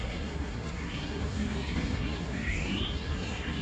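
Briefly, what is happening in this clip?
Shallow forest stream flowing over its bed, a steady rushing hiss. Birds call over it with short rising chirps.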